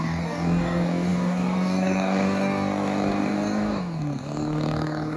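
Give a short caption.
Pickup truck's engine accelerating hard away, its pitch climbing steadily.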